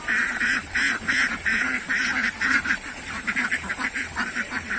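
A large flock of domestic ducks quacking, a dense chorus of short overlapping calls several times a second.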